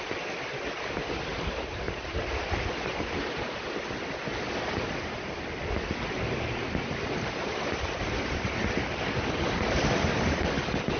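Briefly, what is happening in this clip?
Surf washing onto a beach in a steady rush, with wind buffeting the microphone.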